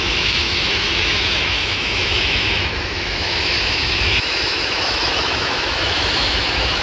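Freight train of open-top wagons rolling past close by: a steady rumble of wheels on rail with a hiss over it, dipping slightly about four seconds in.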